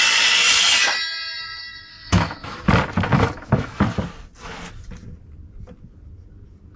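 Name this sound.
circular saw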